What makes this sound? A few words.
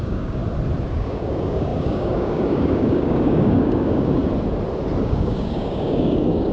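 ocean surf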